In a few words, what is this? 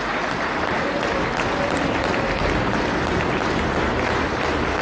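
applause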